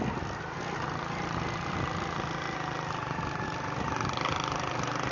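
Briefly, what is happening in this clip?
A vehicle engine running steadily while under way on a rough dirt track.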